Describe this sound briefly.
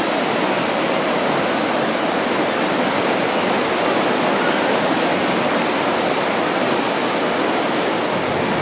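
Steady wash of sea waves breaking on a beach.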